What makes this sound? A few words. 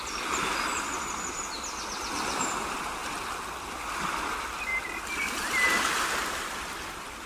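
water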